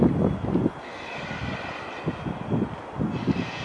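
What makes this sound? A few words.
wind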